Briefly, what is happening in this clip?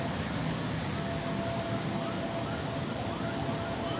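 Steady hiss of rain with a siren over it: first a steady tone.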